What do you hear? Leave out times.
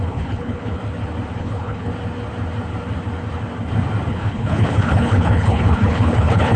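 Engine and road noise of a GSRTC express bus at highway speed, heard from inside the driver's cab.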